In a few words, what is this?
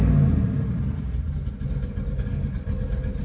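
car engine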